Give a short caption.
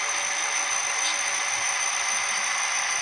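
Model diesel locomotive sound decoder playing a running prime mover.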